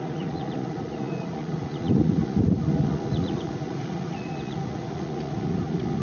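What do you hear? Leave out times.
Gusty wind noise on the microphone, with faint short bird calls now and then.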